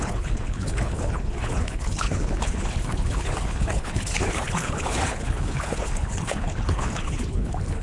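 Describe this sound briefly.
Strong wind rumbling on the microphone, with choppy lake water splashing against a kayak in many short, irregular splashes.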